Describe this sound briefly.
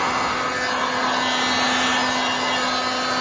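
A 12.5 A electric heat gun running steadily, its fan and heater hissing with a constant hum, as it shrinks heat-shrink tubing over a spliced extension cord.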